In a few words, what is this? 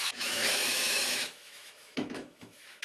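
drill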